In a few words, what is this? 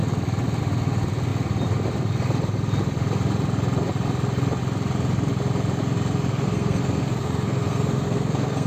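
vehicle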